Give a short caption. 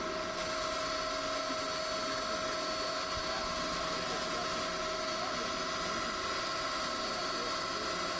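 Golz 460 V, 1000 Hz high-frequency water-cooled core drill running steadily as its core bit cuts into a concrete block, giving a steady whine made of several fixed tones over an even hiss.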